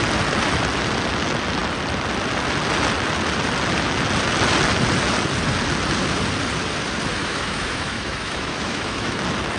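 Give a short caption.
Steady rushing of wind and road noise from a moving car, a loud, even hiss with no let-up.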